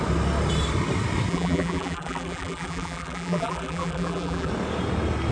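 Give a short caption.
Motorcycles riding along a busy street.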